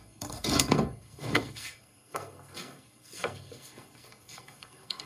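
A string of clinks and knocks as welding gear is handled: gloved hands at the stick welder, then the electrode holder and its cable being picked up. The knocks are louder in the first two seconds and fainter after that.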